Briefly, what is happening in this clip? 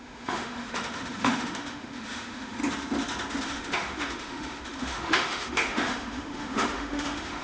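Stainless steel lid and latch clamps of an SS Brewtech conical fermenter being handled.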